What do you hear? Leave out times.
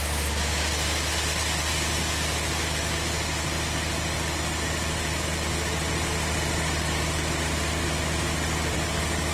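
Sawmill bandsaw running with its band blade cutting through a large log: a steady low drone from the machine's drive under a loud hiss of sawing.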